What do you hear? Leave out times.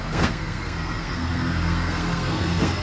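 Clothes being handled and flipped over on a pile.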